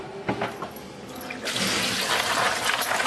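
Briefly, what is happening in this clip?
A stream of water running onto a colander of raw peanuts in their shells, washing them.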